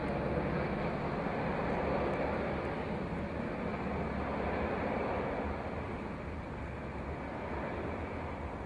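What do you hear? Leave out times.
Military helicopter flying overhead.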